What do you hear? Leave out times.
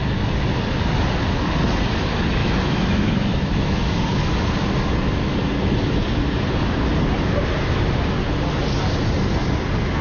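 Street noise on a rainy walk.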